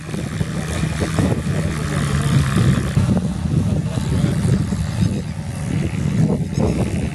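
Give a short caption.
Sonalika Gardentrac mini tractor's diesel engine running steadily as its rear rotary tiller churns through flooded paddy mud.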